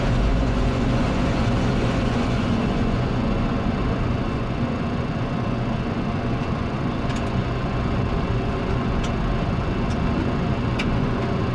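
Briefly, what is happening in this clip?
Boeing 737-300 taxiing, heard from inside the cockpit: a steady hum of its CFM56 turbofans at taxi power, with a few light clicks.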